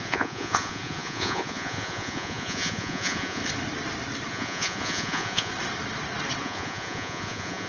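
Scattered faint crackles and clicks of dry leaves and crumbly soil under a baby macaque's hands and feet as it crawls, over a steady low background hiss.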